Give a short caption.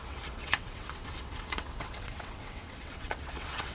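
Paper pages of a thick, collaged junk journal being turned and leafed through by hand: soft paper rustling with a few sharp little flicks.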